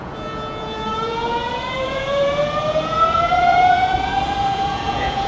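Hanshin 5500 series electric train's VVVF inverter and traction motors whining as the train pulls away, a stack of tones rising steadily in pitch for about four seconds and then holding steady. A sharp knock comes right at the end.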